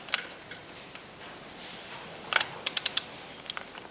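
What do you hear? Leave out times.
Click-type torque wrench tightening a transfer-case-to-transmission bolt: clusters of quick ratchet ticks, and the wrench's click as it reaches its 40 foot-pound setting.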